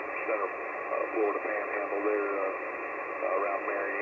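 A man's voice received over a 2-meter single-sideband radio, thin and narrow-sounding, with steady band hiss behind it.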